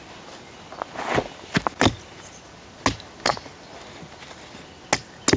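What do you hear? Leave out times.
Hatchet splitting kindling.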